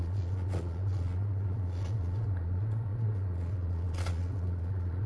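Kitchen knife cutting into a peeled onion on a plastic chopping board: a few faint taps and crunches, the sharpest about four seconds in, over a steady low hum.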